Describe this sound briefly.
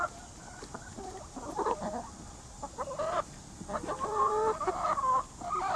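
A flock of backyard hens clucking and calling in quick, overlapping runs, with a few sharp clicks mixed in.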